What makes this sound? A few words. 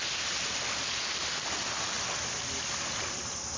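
waves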